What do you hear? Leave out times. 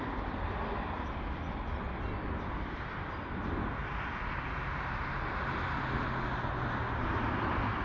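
Jet engines of an Airbus A320-family airliner touching down and rolling out on the runway.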